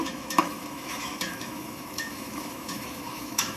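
Metal spatula stirring and knocking against a stainless steel pot, with irregular clicks and scrapes over a faint sizzle of onions and capsicum frying in oil.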